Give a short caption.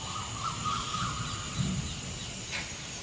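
Forest ambience: birds calling and chirping.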